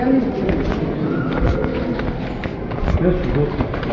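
Footsteps going down stairs, with irregular sharp knocks of shoes on the steps, under faint voices.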